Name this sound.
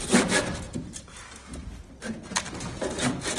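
hand tool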